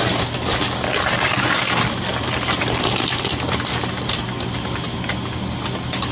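Brown packing paper rustling and crackling as it is pulled apart by hand to unwrap a parcel, with many irregular crisp crackles, busiest about one and a half seconds in.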